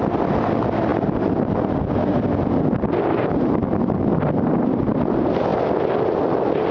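Off-road motorcycle engine running during riding, heavily buffeted by wind noise on the microphone.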